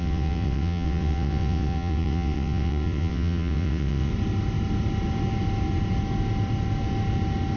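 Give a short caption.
Boeing 777-300ER's GE90-115B turbofans at takeoff thrust, heard from inside the cabin over the wing: a steady, loud rumble with a steady fan tone over it, through liftoff and the initial climb.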